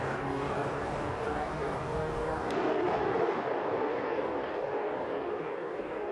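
Steady jet engine noise from a Boeing 787-9 on the runway, cut about two and a half seconds in to the four engines of a Boeing 747-8 freighter passing low on landing approach with its gear down.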